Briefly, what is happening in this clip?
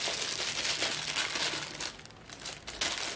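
Plastic packaging crinkling and rustling as a new hand blender is unwrapped and taken out of its box.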